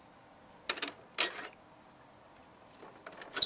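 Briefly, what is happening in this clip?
Hard plastic clicking and clattering from a Bruder toy garbage truck's rear bin lifter and small toy bins being handled.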